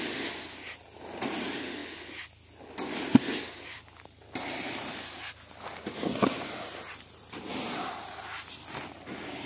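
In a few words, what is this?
grain scooping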